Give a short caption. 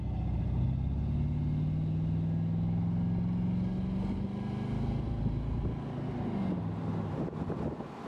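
Chevrolet ZZ4 350 small-block V8 crate engine of a 1975 Corvette convertible pulling under acceleration, heard from inside the car.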